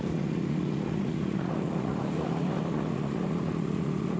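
Steady drone of motorcycle and bus engines running together at an even road speed.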